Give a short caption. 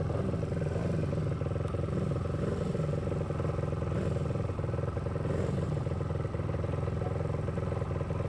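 Single-cylinder pit bike engine running at low, steady revs, heard close up from the bike itself.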